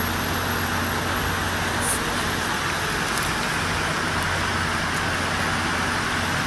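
Steady outdoor background noise: an even rush with a low hum underneath, unchanging throughout.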